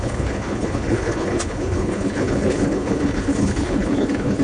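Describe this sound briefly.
Passenger train rolling along the track at speed, heard from inside the car: a steady rumble and hum with occasional sharp clicks.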